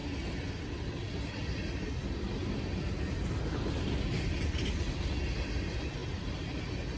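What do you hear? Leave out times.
Freight train of open-top hopper cars rolling past at close range: a steady rumble and rattle of steel wheels on the rails.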